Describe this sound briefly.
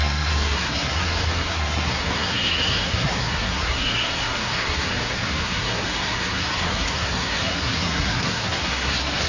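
Heavy rain falling steadily, with a low rumble underneath for the first two-thirds and a few brief high chirps.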